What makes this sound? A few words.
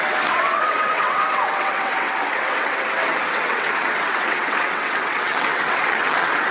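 applause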